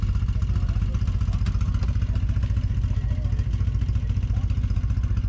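1977 Ford F-150 pickup's engine idling, heard from inside the cab: a steady, fast, even low pulse.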